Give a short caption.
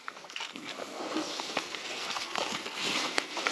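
Water splashing and lapping, with wind buffeting the microphone.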